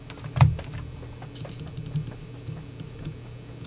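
Light clicks of a computer keyboard and mouse: one sharp click about half a second in, then a quick run of small ticks, over a low steady hum.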